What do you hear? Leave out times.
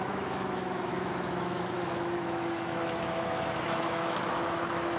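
Jet airliner's turbofan engines running at taxi power: a steady rush with several whining tones that drift slowly lower in pitch.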